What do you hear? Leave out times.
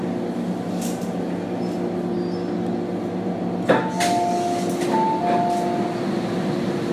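Running sound inside a modernised MTR M-train car.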